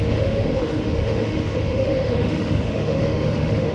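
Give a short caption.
Combine harvester running under load while harvesting oilseed rape, heard from inside the cab: a steady engine and threshing-machinery drone with a faint steady whine over it.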